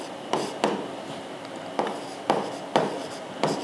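Pen tip tapping and scratching on an interactive display screen during handwriting: a run of faint, irregular ticks, about seven in four seconds.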